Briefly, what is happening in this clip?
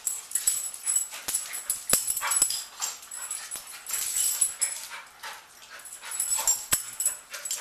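Two dogs, a shiba inu and a larger dog, wrestling in play: short dog vocalizations mixed with quick clicks and scuffles of claws on a tile floor, going on throughout.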